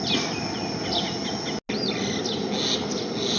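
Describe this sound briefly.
Forest insects.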